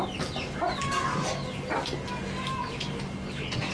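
Chickens clucking now and then, with short clicks and taps from hands and steel plates.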